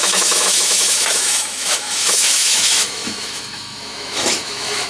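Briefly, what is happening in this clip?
A paper towel rubbed back and forth over the scraped cast-iron face of a surface plate, wiping it clean.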